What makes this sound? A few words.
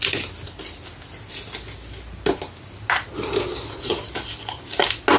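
paper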